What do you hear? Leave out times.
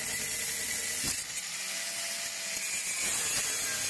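Angle grinder with a cut-off disc cutting through the car's sheet-metal back panel.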